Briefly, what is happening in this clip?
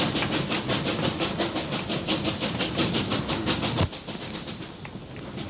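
Reading T-1 class 4-8-4 steam locomotive No. 2102 running under steam.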